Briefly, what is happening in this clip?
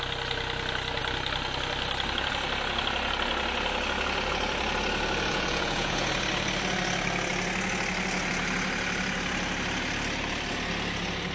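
Deutz-Fahr tractor's diesel engine running steadily as it pulls a laser land leveller across tilled soil.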